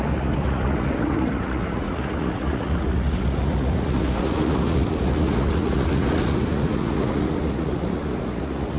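Ocean surf breaking and washing over jetty rocks close by, a continuous rush with a bigger wave crashing into spray about four and a half to six and a half seconds in. Wind buffets the microphone.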